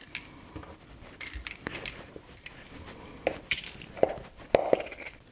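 A metal garlic press being worked over a plastic bowl as garlic cloves are crushed: scattered light clicks, clinks and knocks, with a few short squeaky notes partway through.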